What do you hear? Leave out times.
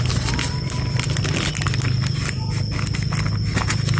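Black plastic courier mailer bag crinkling and rustling as it is cut open with scissors, with scattered sharp snips and clicks.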